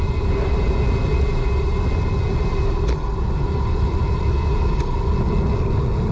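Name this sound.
rumble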